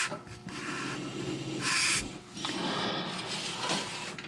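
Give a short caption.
Irregular metal clinks, knocks and rubbing as nuts, bolts and tools are handled and fitted by hand inside the drive tunnel of a Cub Cadet 154 Lo-Boy garden tractor during clutch reassembly.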